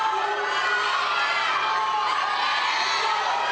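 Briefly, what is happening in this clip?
Spectators at a swim race cheering and shouting the swimmers on, many high voices yelling over one another without a break.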